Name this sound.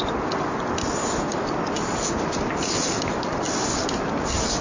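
climber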